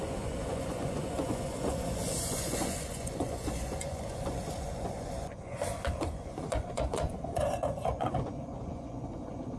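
Portable butane stove burning with a steady hiss, then a quick run of sharp clicks and knocks about five and a half to seven and a half seconds in.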